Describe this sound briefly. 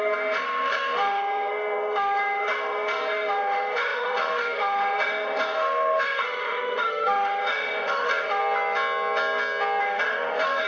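Several church bells chimed by hand from the ringing room below, the ringer working their ropes with both hands and both feet. The bells sound in a continuous run of strikes at several different pitches, without a pause.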